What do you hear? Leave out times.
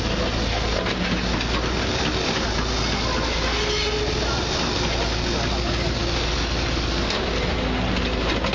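Truck-mounted crane's engine running steadily under indistinct background chatter of voices.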